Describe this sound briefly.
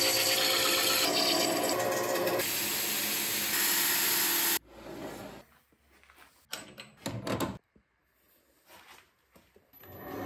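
Wood lathe spinning a large wooden disc while a gouge cuts its face.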